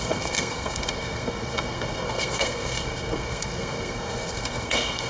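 Light clicks and knocks of a fuel rail's injectors being worked down into the intake manifold of a 4.2-litre V8, ending about four and a half seconds in with one sharp snap as the last injectors pop into place.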